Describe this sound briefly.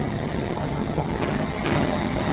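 London Underground S Stock train pulling into the platform. Its wheels click over the rail joints above a steady rumble, and a faint motor whine falls slowly in pitch as it slows.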